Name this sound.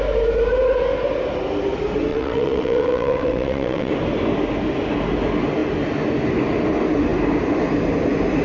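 subway train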